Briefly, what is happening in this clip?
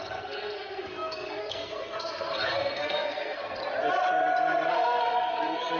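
Indoor basketball game sound in a reverberant sports hall: a basketball bouncing on the hardwood court, with voices of players and the bench calling out.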